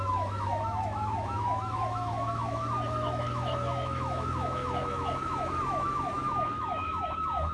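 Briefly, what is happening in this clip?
Fire and rescue response vehicle sirens running.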